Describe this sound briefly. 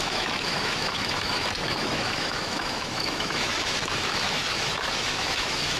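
Grain sacks being rummaged through: steady rustling with many small scattered clicks and crackles, over a constant hiss.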